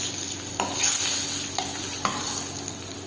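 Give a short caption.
Sliced onions sizzling in oil in a small nonstick frying pan.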